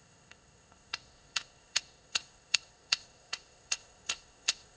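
Flint struck again and again against a steel striker to throw sparks: sharp, short clicks about two and a half times a second, starting about a second in.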